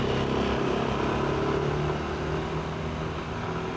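Single-cylinder four-stroke scooter engines pulling away, a steady drone that fades as the scooters ride off.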